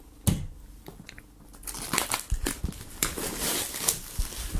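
Plastic shrink-wrap film being peeled off a cardboard box by hand, crinkling and crackling continuously from about two seconds in. A single sharp tap comes about half a second in.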